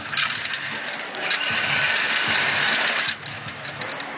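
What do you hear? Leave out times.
Small electric motor of a remote-controlled miniature ride-on motorcycle running in spurts.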